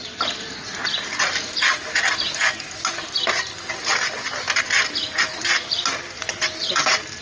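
Metal spatula scraping and stirring in a steel wok, in irregular strokes with a few sharper clinks of metal on metal.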